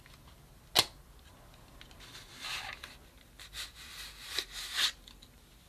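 Handling of a cardboard box: a single sharp click near the start, then several short scrapes and rustles as a disposable film camera slides out of its cardboard sleeve.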